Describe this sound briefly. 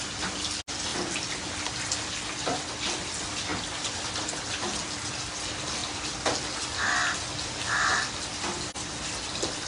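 Rain falling steadily on wet concrete, with many small drops pattering and splashing into the standing water and a faint steady hum underneath.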